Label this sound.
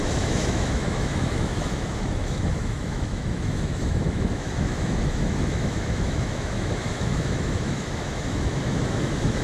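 ocean waves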